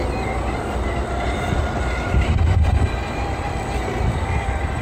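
Scale RC rock crawlers crawling over rock, their electric motors and geared drivetrains giving a faint steady whine. Wind buffets the microphone with a low rumble, heaviest about two and a half seconds in.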